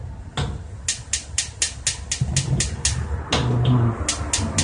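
Gas stove burner's electric igniter clicking rapidly, about four clicks a second, in two runs with a short break between, as the burner is being lit. A single knock comes shortly before the clicking starts.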